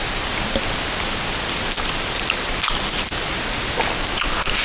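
A person quietly chewing cake, with a few faint short clicks and a brief rustle near the end.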